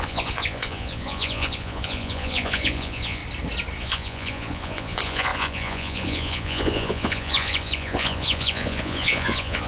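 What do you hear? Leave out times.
Chickens clucking and chirping in a farmyard.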